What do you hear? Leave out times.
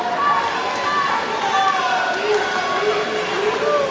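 Spectators shouting and cheering for swimmers in a race, many voices calling over each other with drawn-out rising and falling yells, over a steady wash of noise.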